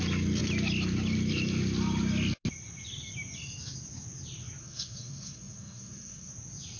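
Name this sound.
insects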